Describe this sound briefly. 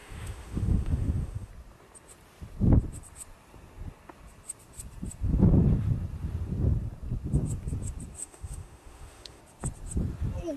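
Wind gusting against the microphone in irregular low rumbles, with faint high clicking in short runs between the gusts.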